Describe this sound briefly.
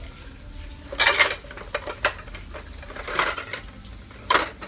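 Cleaver knocking on a plastic cutting board as garlic cloves are crushed and chopped.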